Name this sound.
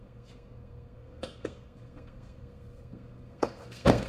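car door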